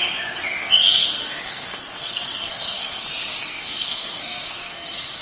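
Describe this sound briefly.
Birds chirping and calling over a faint steady background hiss.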